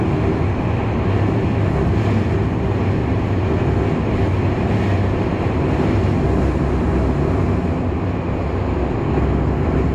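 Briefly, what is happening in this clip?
Kobe Municipal Subway 6000-series train heard from inside the car.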